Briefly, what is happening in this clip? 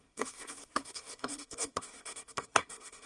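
Chalk writing on a blackboard: a quick run of short, irregular scratchy strokes, as in spelling out a word.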